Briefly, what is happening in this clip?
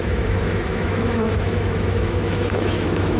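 Honeybees of a swarm being hived buzzing steadily around the hive and sheet, a continuous humming drone.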